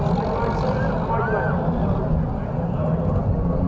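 Heavy recovery loader's engine running steadily near the wrecked cars, with indistinct voices over it.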